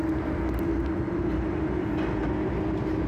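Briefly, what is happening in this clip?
Inside a Hong Kong MTR M-Train (Metro Cammell electric multiple unit) in motion: a steady rumble of wheels on track under a hum of traction motors.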